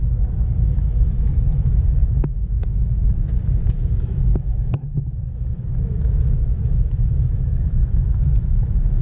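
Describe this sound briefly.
Steady low rumble, with snatches of voices and a few light clicks.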